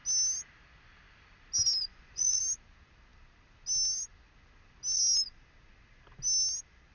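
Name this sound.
songbird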